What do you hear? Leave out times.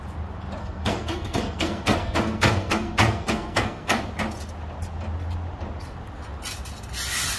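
Garbage truck engine running as a low steady hum.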